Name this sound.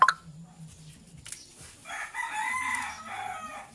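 rooster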